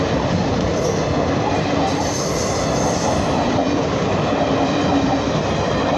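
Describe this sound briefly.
Indian Railways express train's coaches running past close by: a loud, steady rumble and rattle of wheels on the rails.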